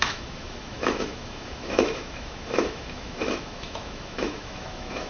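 A crisp bite into a Caramel Apple Oreo cookie, a sharp crack followed quickly by a second one. Then the cookie is chewed with the mouth closed, a soft crunch about once a second that grows fainter toward the end.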